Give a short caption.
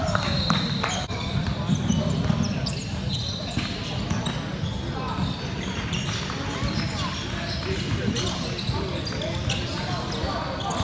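Basketball game sounds in a large gym: the ball bouncing on the hardwood court, repeatedly throughout, under a steady mix of voices from players and spectators.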